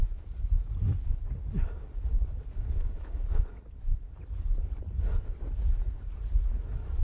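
Wind buffeting the microphone in a low, uneven rumble, with the rustle of someone walking through dry grass.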